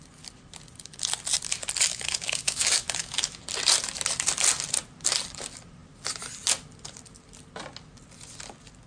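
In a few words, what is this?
card pack wrapper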